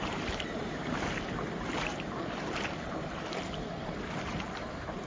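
Seashore ambience: wind buffeting the microphone over the steady wash of surf.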